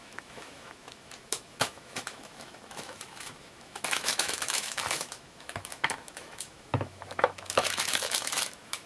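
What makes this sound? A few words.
packaging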